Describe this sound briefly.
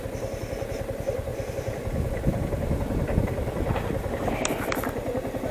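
Motorcycle engine running steadily with an even low pulse, likely the rider's Yamaha MT-15 single-cylinder.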